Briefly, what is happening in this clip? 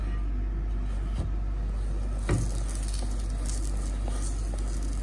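Flatbread cooking in a hot nonstick frying pan, sizzling, while it is turned with metal tongs.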